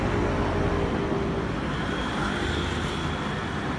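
Street traffic noise: car engines running and vehicles passing close by, a steady hum with road noise.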